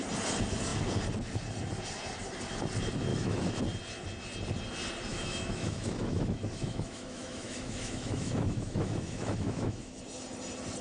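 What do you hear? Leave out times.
Twin-engine business jet's rear-mounted turbofans whining and rumbling as it taxis.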